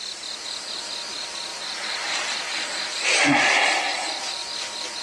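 Crickets chirping in a steady, pulsing trill. About three seconds in, a person gives one short, breathy exhale.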